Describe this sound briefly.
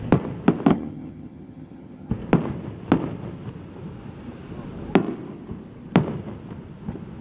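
Aerial firework shells bursting overhead.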